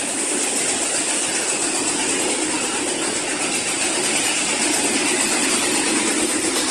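Tube mill running steadily as a DN300 steel pipe feeds through its forming rolls and chain drive: a continuous mechanical drone with a hiss over it, growing slightly louder in the second half.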